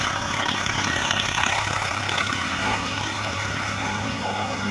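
Swaraj 855 FE tractor's three-cylinder diesel engine running steadily under load, driving a rotavator through flooded paddy-field mud.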